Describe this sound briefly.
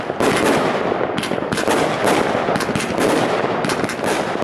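Consumer firework cakes firing in a rapid, near-continuous string of launch shots and bursting breaks, with no pause.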